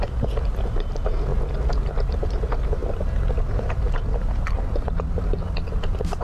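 Wet, sticky clicks and squelches of wooden chopsticks stirring and lifting sauce-coated enoki mushrooms and octopus from a thick red sauce, over a steady low rumble.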